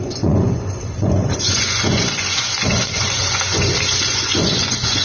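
Thin potato slices dropped one at a time into hot mustard oil, the oil sizzling; the sizzle grows much louder about one and a half seconds in as more slices go in, with a soft drop about once a second.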